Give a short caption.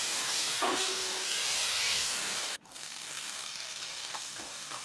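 A cleaver chopping rapidly on a wooden chopping board in fast runs of strokes, shredding vegetables.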